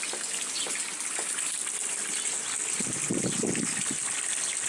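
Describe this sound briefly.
Water from a hose pouring steadily into a garden fish pond, splashing on the surface.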